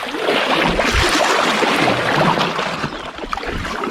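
Kayak paddles splashing and churning the water as the kayak is turned in a circle: a steady wash of small splashes.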